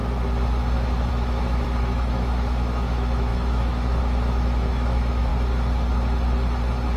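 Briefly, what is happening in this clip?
Whirlpool Duet Steam front-load washing machine in its spin cycle at the maximum 1300 RPM spin speed: a steady hum and whir of the fast-spinning drum.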